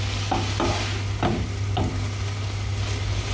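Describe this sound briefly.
Chicken breast sizzling in a non-stick frying pan over a gas flame, with a wooden spoon stirring it and knocking and scraping against the pan at irregular moments.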